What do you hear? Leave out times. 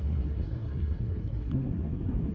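Low, steady rumble of road traffic and car engine noise.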